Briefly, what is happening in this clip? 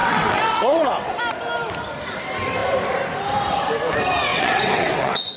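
Gym sound of a youth basketball game: a basketball dribbling and bouncing on the hardwood floor, sneakers squeaking, and players and spectators calling out, all echoing in the large hall.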